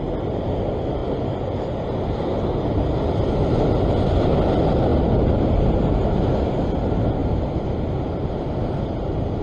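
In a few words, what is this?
ocean waves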